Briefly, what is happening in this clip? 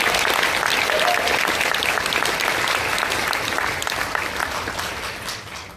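Large audience applauding.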